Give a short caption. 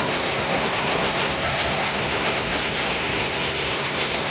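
Two grain augers running as they move soybeans.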